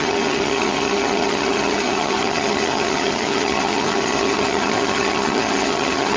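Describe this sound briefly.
Metal lathe running steadily at about 700 RPM while a turning tool cuts a workpiece held off-centre in the chuck: an even drone with a cutting hiss. The speed is held down because the offset jaws and workpiece leave the chuck out of balance.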